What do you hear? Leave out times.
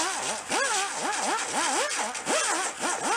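Right-angle die grinder with a small sanding disc scuffing fiberglass to give it tooth for a patch.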